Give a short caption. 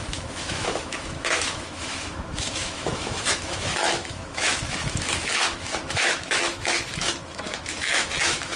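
Bubble wrap crinkling and crackling in irregular bursts as it is pulled and peeled off a box by hand.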